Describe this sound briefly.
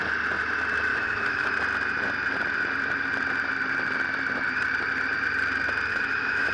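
Motorcycle running at road speed, heard from the bike itself. A steady high-pitched whine sits over the engine and wind noise, its pitch drifting slightly up and down as the speed changes.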